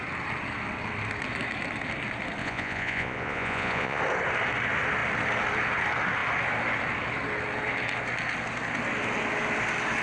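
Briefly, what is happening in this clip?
An HO scale model train running on its track, heard from a small camera riding on it.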